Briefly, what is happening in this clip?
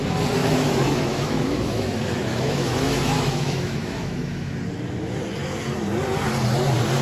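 Several dirt-track race car engines running around the oval, their pitches wavering up and down as the cars lap.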